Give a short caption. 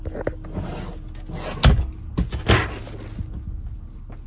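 Knocks, thumps and rustling from someone moving around and handling things inside a truck's sleeper cab.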